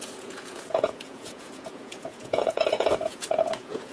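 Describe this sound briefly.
Small metal parts and hand tools clinking, knocking and scraping during bench work on an electric motor.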